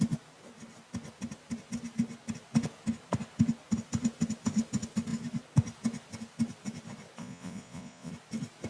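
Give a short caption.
A thin brush stroked rapidly across a microphone's mesh grille, heard right at the microphone.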